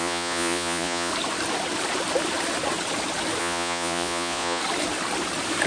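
Small rocky mountain stream flowing steadily over stones, with a light tap about five and a half seconds in.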